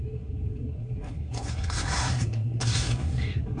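Hand-handling noises at a workbench: short rustles and scrapes from string being tightened and a foil pouch being handled, about one and a half seconds in and again briefly near three seconds. A steady low hum runs under it.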